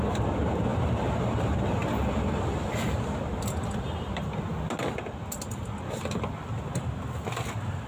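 Scattered clicks and light knocks of hands and loose wires against the plastic dashboard trim and wiring harness under a car dash, over a low steady rumble that slowly fades. The sharpest click comes about four and a half seconds in, and another near the end.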